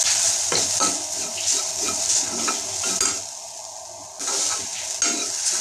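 Slotted metal spoon stirring and scraping grated coconut as it dry-roasts in a metal kadai, with repeated scrapes and clinks against the pan over a soft sizzling hiss. The stirring pauses briefly just before the middle, then resumes.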